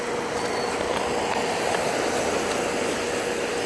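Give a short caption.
Road traffic.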